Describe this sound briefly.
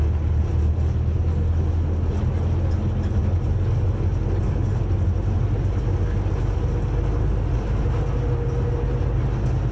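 Open-sided rail car riding along old railway track: a steady low rumble with wheels rattling over the rails, and a faint squeal that comes and goes.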